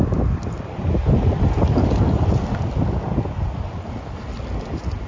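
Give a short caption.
Hand garden work in a rock-mulched bed: rustling and handling, with a few sharp clicks and knocks of stones and soil over a low rumble of wind on the microphone.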